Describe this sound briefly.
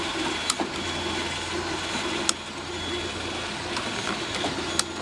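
OO gauge model locomotive's small electric motor running with a steady hum as it moves wagons along the track.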